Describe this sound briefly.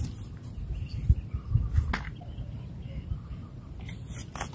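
A few scattered sharp clicks at irregular intervals.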